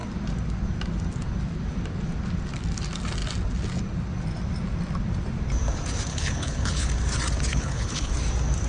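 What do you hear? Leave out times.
Loose stripped copper wire rustling and clinking as it is packed into a crucible and pushed down with a wooden stick, over a steady low rumble.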